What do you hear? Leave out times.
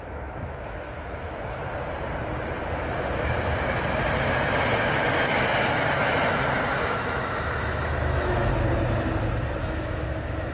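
MBTA commuter rail train passing at speed, its wheels rumbling on the rails.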